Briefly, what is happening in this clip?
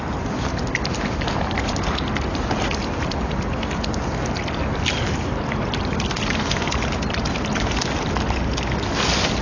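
Mute swans feeding at the water's surface, their bills dabbling and sloshing among floating pellets with many small clicks and splashes, over a steady background hiss.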